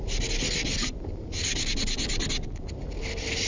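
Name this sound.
tissue rubbing paper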